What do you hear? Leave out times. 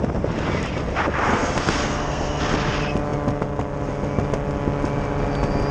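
Wind rushing over the microphone of a skydiver descending under an open parachute canopy.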